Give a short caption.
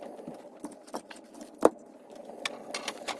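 Cast-iron wood stove being loaded: metallic clinks of the door and handle and knocks of split firewood, over the crackle of the fire.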